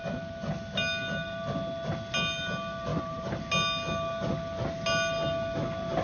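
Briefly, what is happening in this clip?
Steam locomotive McCloud River Railroad No. 25 pulling out.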